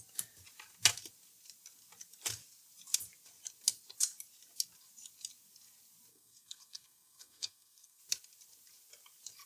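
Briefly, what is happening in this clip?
Scattered light clicks and taps, irregularly spaced, as fingers shift a loosened circuit board and its wiring against a turntable's plastic chassis.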